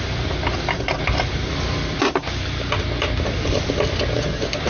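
Small metal hex nuts and washers clicking and tapping as they are unscrewed by hand from the potentiometer shafts of an electric guitar body, with a louder knock a little past two seconds in.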